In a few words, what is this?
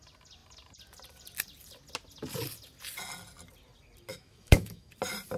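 cleaver chopping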